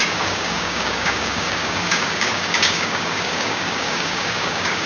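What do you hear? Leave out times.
Steady rain shower: an even hiss of rain.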